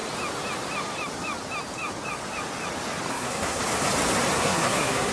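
Surf washing on a beach, with wind on the microphone; the wash swells louder near the end. In the first half a bird gives a quick run of about a dozen short, falling calls, about four a second.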